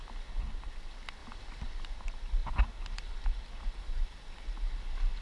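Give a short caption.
River water running with a steady low rumble, and scattered light ticks and taps at irregular times.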